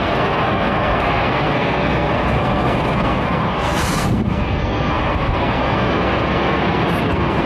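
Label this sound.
jet engine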